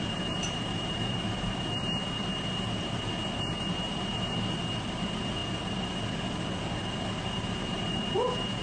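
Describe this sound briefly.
Kitchen range hood extractor fan running: a steady low hum with a thin, constant high whine over it.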